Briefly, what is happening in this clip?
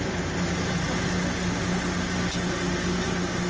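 Automated airport people-mover train running through a tunnel: a steady rumble with a low hum from the car.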